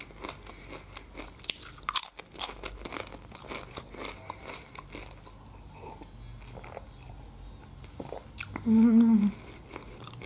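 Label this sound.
chip chewing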